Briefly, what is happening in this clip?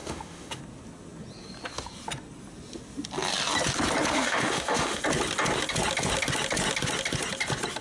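Early-model Yanmar K2 single-cylinder diesel stationary engine: a few light clicks and knocks as it is readied and turned over.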